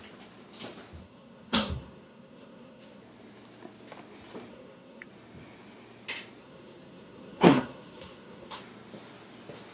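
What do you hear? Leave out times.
A few sharp knocks and clicks.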